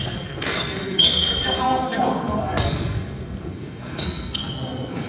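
Echoing gymnasium sounds of a basketball game: a basketball bouncing a few times on the wooden court, short high squeaks and players' voices calling out in the hall.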